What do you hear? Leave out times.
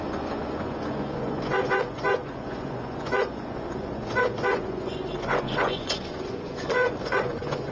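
Steady road and engine noise heard from inside a car moving through traffic.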